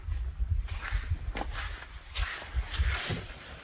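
Footsteps on shore rocks and knocks against the hull as a person climbs into a loaded canoe, with scattered scuffs over a low, uneven rumble throughout.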